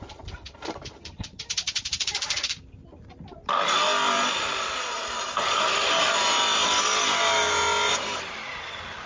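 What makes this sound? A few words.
chop saw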